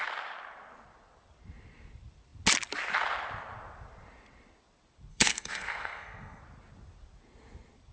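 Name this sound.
rifle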